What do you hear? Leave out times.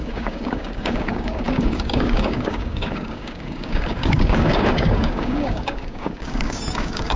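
Mountain bike descending a dry, rocky dirt singletrack, heard from a camera on the bike: tyres crunching over dirt and stones, with the chain and frame clattering over bumps and wind on the microphone.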